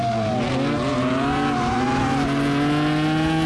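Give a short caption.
S54 straight-six in a drifting BMW E46 330 ZHP, revving up and down again and again, with tyres skidding and squealing.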